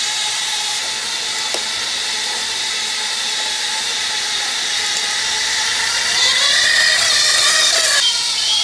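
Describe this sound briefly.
Small robot rover's electric drive motors whining as it drives, the pitch rising and falling as it speeds up, turns and slows.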